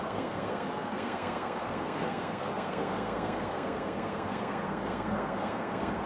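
Whiteboard eraser rubbed across a whiteboard in repeated wiping strokes, clearing off marker writing.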